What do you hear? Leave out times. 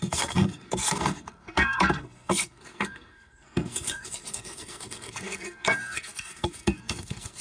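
Twisted-wire steel brush scrubbing the steel blade of a 1945 US military folding spade clean, in rapid, irregular scraping strokes with a few sharper knocks.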